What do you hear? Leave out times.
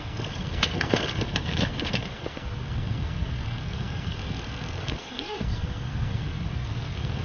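Road and wind noise heard from a moving vehicle, a dense low rumble in several spliced stretches.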